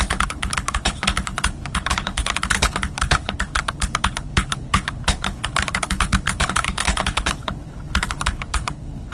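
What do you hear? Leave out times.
Fast, continuous typing on a stock Akko 3084B Plus mechanical keyboard with Akko Jelly Purple tactile switches and ASA-profile keycaps.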